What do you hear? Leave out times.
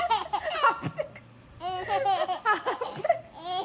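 Baby laughing in repeated bouts of quick laughs, with short pauses between them.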